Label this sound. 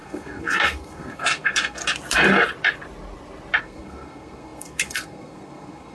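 tape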